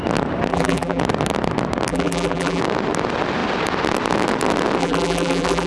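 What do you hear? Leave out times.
A dense fireworks barrage: rapid, overlapping bangs and crackling merging into a continuous loud din.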